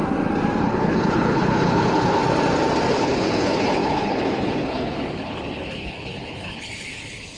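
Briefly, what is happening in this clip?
A diesel-hydraulic shunting locomotive passing close by on the rails.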